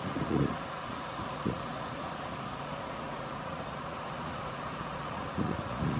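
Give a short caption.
Shantui DH17C2 crawler bulldozer's diesel engine working under load while pushing dirt.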